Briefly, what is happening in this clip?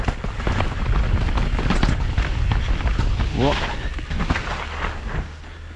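Helmet-mounted camera riding a downhill mountain bike down a dirt trail: heavy wind buffeting on the microphone, with tyres running over dirt and roots and the bike rattling over bumps as frequent clicks and knocks.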